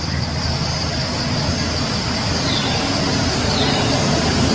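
Outdoor ambience: a steady low rumble that swells slightly, under a thin high drone, with two short high falling chirps late on.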